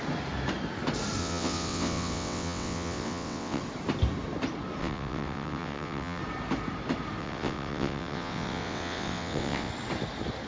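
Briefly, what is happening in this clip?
A GWR diesel multiple unit pulls away and recedes.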